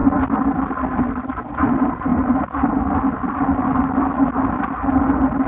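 Steady road and wind noise from an action camera mounted on a road bike riding in a bunch on wet tarmac, with a few faint clicks.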